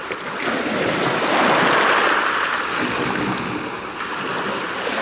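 Ocean waves washing in, a soft even hiss that swells about one and a half seconds in and again near the end.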